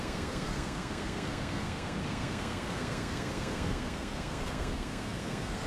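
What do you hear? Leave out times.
Whitewater rapids rushing steadily close around a kayak, a constant loud wash of churning river water.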